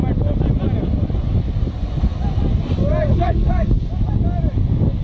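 Wind buffeting the microphone over a low rumble from the Caterpillar 323D excavator's diesel engine, with people calling out, a few short shouts a little past halfway.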